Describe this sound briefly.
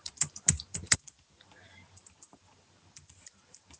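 Typing on a computer keyboard.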